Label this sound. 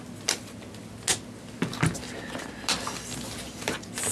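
trading cards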